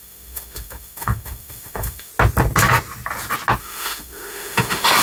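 Irregular light clicks, knocks and rustles of small plastic plant pots and a plastic tray being handled while potting on seedlings, more frequent from about one and a half seconds in.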